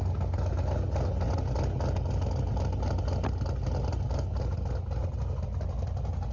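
2010 Chevrolet Camaro SS's 6.2-litre V8 idling, a loud, steady exhaust rumble heard from behind the car.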